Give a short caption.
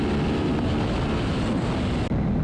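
Single-cylinder four-stroke motocross bike engines, a Yamaha YZ450F and a KTM 350 SX-F, running hard at speed, heard close from on the bike. The engine note rises and falls with the throttle.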